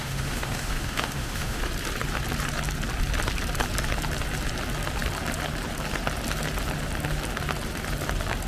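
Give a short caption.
Steady rain falling and pattering on surfaces.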